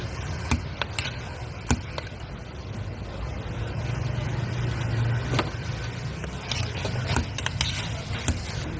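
A steel spoon clinking and scraping against a stainless-steel bowl as a chickpea mixture is stirred, with sharp clinks every second or two. Under it runs a steady low rumble of road traffic.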